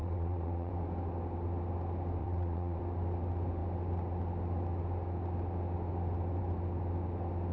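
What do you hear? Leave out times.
Single-engine propeller airplane's engine and propeller running steadily in flight, heard from inside the cockpit: a loud, even low hum with a few steady higher tones over it.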